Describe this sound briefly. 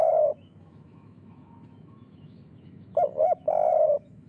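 Spotted dove (tekukur, derkuku) cooing.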